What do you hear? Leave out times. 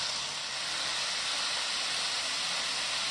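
HO scale model trains, NKP RS-11 diesels with a freight and a PA-1-hauled passenger train, running on floor track: a steady whir of metal wheels rolling on rail and the locomotive motors' low hum.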